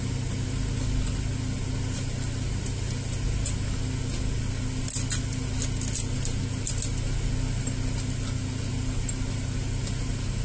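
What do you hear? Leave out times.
A steady low mechanical hum, with a few sharp clicks and smacks from hand-eating and chewing scattered over it.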